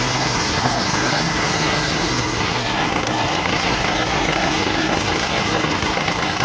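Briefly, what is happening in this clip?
Racing kart engine running hard, its pitch rising and falling repeatedly as the kart accelerates and slows through the lap, under a constant noisy rush.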